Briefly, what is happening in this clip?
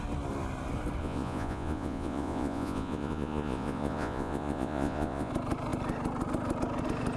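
Dirt bike engine under way on a trail, its pitch rising and falling again and again as the throttle is worked.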